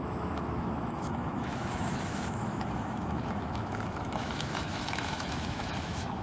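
Ford F-150 pickup's 5.0 L V8 gas engine idling steadily.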